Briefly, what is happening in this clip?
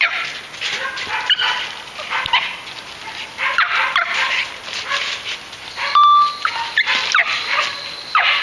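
Young squirrel-dog pup barking and yipping in many short calls, coming in quick, irregular runs.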